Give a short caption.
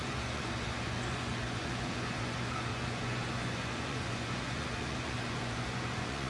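Room air conditioner running: a steady whoosh of air with a low electrical hum under it.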